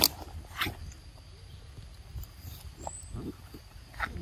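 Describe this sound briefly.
Macaques eating mango and moving about on rocks: scattered soft rustles, smacks and clicks.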